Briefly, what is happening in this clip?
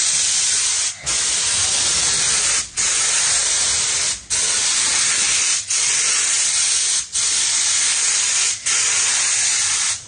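Compressed-air gravity-feed paint spray gun hissing as it sprays paint.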